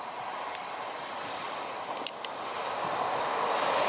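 InterCity 125 High Speed Train approaching, its leading Class 43 diesel power car and wheels on the rails growing steadily louder as it nears. A few sharp clicks sound about half a second in and again twice midway.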